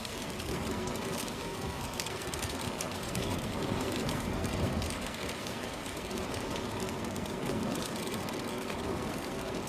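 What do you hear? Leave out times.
Road noise inside a moving car on a wet road: a steady hiss of tyres on wet asphalt over the engine's hum, gathering speed downhill.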